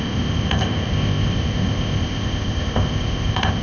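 Two computer mouse clicks, each a quick double tick of button press and release, about a second in and near the end, over a faint low hum.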